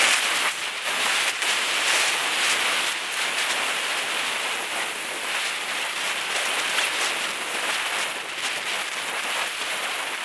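Steady rushing hiss of wind and tyre noise on rough asphalt, picked up by a helmet-mounted camera on a road bicycle moving at speed, with a few brief knocks in the first few seconds.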